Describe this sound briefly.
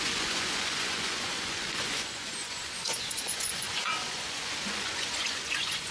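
Cluster beans, onions and tomatoes being washed by hand in a steel wok of water: irregular splashes and sloshes with the odd sharp click.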